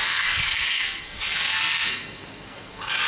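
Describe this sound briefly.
Macaws screeching.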